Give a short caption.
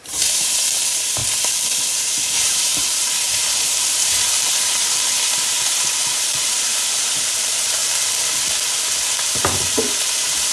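Chopped green beans and onion dropping into hot oil in a stainless steel sauté pan and sizzling steadily. A plastic spoon scrapes and knocks against the pan now and then as they are stirred.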